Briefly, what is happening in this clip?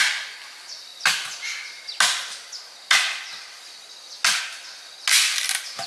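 Wood being chopped with a blade.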